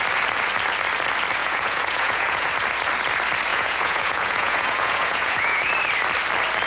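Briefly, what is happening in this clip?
Crowd of wedding guests applauding, a dense and steady clapping.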